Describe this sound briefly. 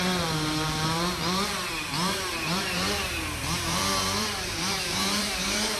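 Two-stroke chainsaw engine revving up and down over and over.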